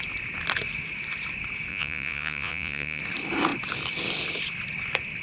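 Raccoons handling and chewing at a carved pumpkin: scattered sharp clicks and small knocks, with a brief louder scuffle about three and a half seconds in. A steady high-pitched hum runs underneath.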